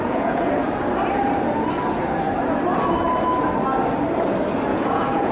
Skopje, Gradski Trgovski Centar - Flute Busker
Man playing a traditional flute in Gradski Trgovski Centar, Skopje.
Binaural recording.
Skopje, Macedonia (FYROM)